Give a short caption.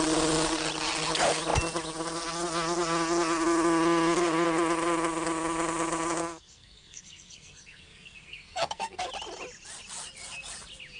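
A fly buzzing loudly under an upturned drinking glass, its pitch wavering.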